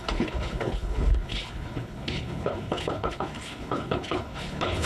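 Kitchen clatter: irregular knocks and clinks of utensils in a kitchen, a few at first, then a quick run of them in the second half.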